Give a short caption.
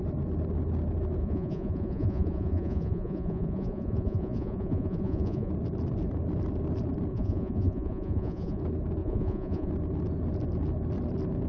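Steady jet engine and airflow noise heard inside the cabin of a jet airliner climbing out after takeoff: a constant low drone with a hum above it.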